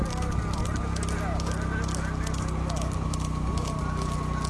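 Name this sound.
vehicle engine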